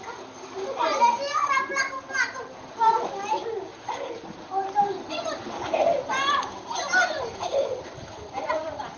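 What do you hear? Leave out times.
Children shouting and calling out to each other as they play in water, with some splashing of water.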